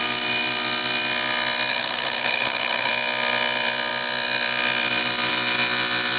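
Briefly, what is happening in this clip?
Sherline CNC mill fly-cutting the face of an aluminum plate.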